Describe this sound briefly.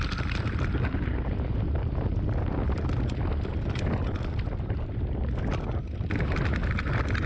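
Mountain bike descending a rough gravel trail at speed: steady wind noise on the microphone over the tyres rolling across loose stones and the bike rattling.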